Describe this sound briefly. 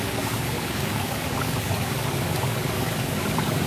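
Steady outdoor background noise of street traffic.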